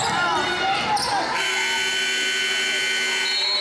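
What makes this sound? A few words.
scoreboard horn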